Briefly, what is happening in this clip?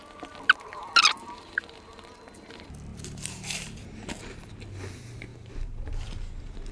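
Biting and chewing a flaky puff-pastry patty close to the microphone, the crisp pastry layers crackling. There are scattered sharp crackles.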